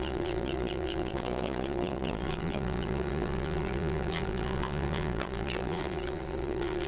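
Fishing trawler's engine running steadily, a deep hum with a few held tones, with faint quick ticks repeating a few times a second over it.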